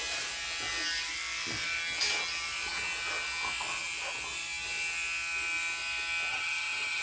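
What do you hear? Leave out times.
A small electric nail grinder runs steadily with a constant whine as it files a French Bulldog's nails.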